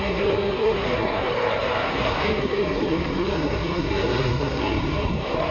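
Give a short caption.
Sport motorcycle engine running hard on a racetrack, heard from a camera mounted on the bike. Its note swells and sags repeatedly as the throttle is rolled on and off through the corners.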